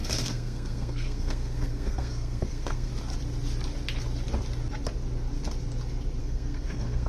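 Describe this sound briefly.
Cardboard box being slit open along its packing tape.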